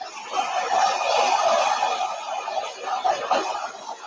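Small handheld hair dryer blowing air onto wet chalk paste on a silk screen to dry it, a steady rush that swells about half a second in and eases toward the end.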